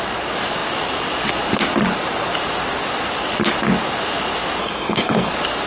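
Page-turn buttons on a Nook Simple Touch and an original Nook e-reader pressed in quick succession: three pairs of faint clicks, about a second and a half apart.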